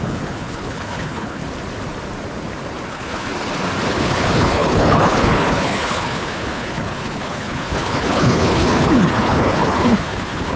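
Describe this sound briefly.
Ocean surf breaking and washing over a rocky shoreline, the rush of water swelling and easing as waves come in and drain back.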